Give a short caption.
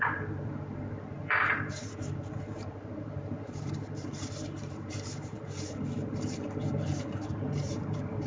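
Thin plastic food-handling gloves crinkling and rubbing in quick rustles as gloved hands roll soft bread dough into balls.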